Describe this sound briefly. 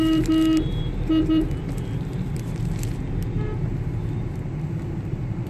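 Steady engine and road rumble inside a moving Suzuki hatchback's cabin.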